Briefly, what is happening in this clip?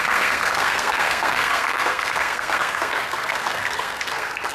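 Audience applauding.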